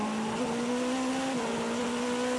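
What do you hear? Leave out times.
Onboard sound of the Toyota TS 040 Hybrid LMP1 prototype's V8 racing engine at speed, over constant wind and road hiss. The engine note drops under braking.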